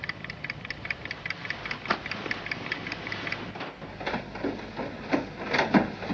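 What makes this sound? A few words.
clock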